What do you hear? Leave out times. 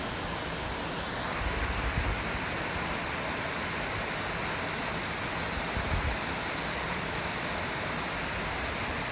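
Mountain stream rushing over rocks and small cascades, a steady rush of water.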